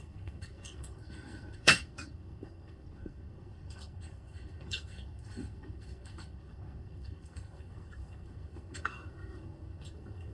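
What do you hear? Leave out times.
Eating at a table: quiet chewing and small clicks of spoons against plates and bowls.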